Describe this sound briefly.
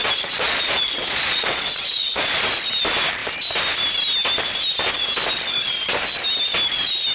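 Jorge "Super Show" 100-shot fireworks cake firing.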